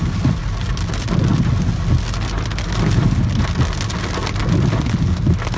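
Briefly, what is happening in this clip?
Heavy rain hitting the roof and windshield of a Peugeot 408, heard from inside the cabin while driving. A strong, uneven low rumble runs underneath.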